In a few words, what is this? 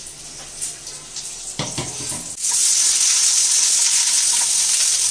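frying food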